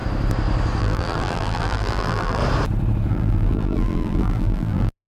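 Motorcycle engine running steadily, with hiss from wind and the road over it. The sound changes abruptly about two and a half seconds in and stops dead near the end.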